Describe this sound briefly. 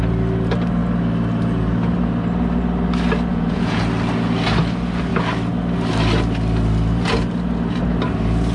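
A 2021 Bobcat E35 mini excavator's diesel engine runs steadily under hydraulic load while the bucket digs wet soil and gravel.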